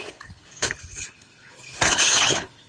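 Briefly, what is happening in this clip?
1/12-scale MN99s Defender RC crawler clambering over a tree root: short, irregular scrabbling bursts from its tyres on bark, dirt and dry leaves.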